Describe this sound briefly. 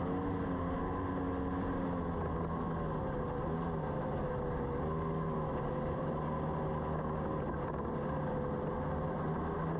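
A kart engine heard onboard, running hard and repeatedly rising and falling in pitch as the kart accelerates down the straights and lifts for corners.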